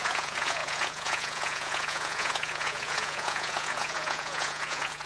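Audience applauding: many hands clapping densely and steadily, over a steady low hum.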